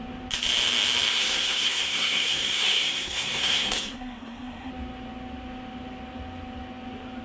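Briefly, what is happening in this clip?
MIG welder arc crackling and hissing in three separate welds.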